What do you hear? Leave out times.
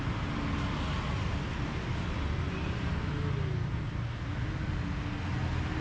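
Road traffic noise: a steady, loud rumble of motor vehicle engines.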